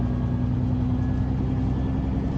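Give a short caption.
A semi truck's diesel engine heard from inside the cab while driving, a steady low rumble.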